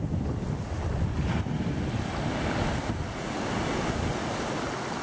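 Sea surf breaking and washing up a sand beach, with wind buffeting the microphone. The hiss of the wash grows louder about one and a half seconds in.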